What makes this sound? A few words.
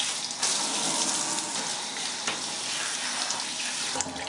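shower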